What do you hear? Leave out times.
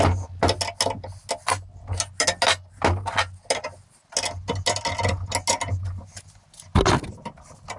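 Combination wrenches working the bolts on a steel lawn-mower jack frame: a long, irregular run of sharp metallic clicks and clinks as the tools and hardware knock together.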